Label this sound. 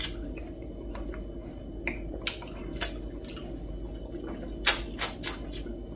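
mouth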